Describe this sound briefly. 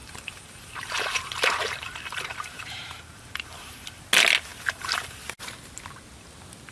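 Hands sloshing and groping in shallow muddy water among reeds while picking snails, in several short spells of splashing and rustling.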